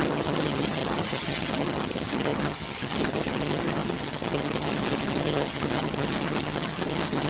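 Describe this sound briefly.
Wind buffeting the microphone over water rushing along the hull of a sailing catamaran under way.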